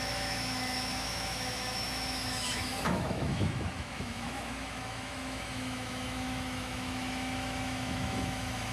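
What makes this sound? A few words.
excavator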